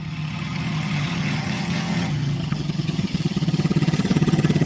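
A 150cc five-speed motorcycle engine on a go-kart runs steadily as the kart approaches. About two and a half seconds in it drops in pitch and settles into a pulsing, uneven idle that gets louder as the kart pulls up. The owner says this engine isn't running right: it acts lean, or might be low on compression.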